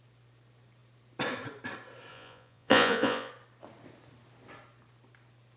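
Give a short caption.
A person coughing in a short fit.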